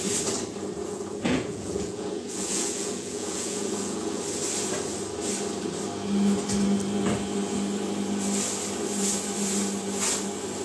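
Samsung front-loading washing machine running mid-cycle before the spin: a steady motor hum as the drum turns, with a few sharp knocks, the loudest about a second in and others past the middle and near the end.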